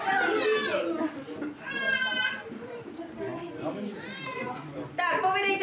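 Indistinct voices of a small group of people. About one and a half seconds in there is a drawn-out, high-pitched squeal lasting under a second, with a shorter high gliding cry just before it.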